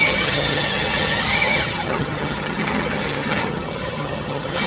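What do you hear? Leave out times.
Caterpillar tracked excavator with a timber grapple running, its diesel engine working steadily as it handles logs.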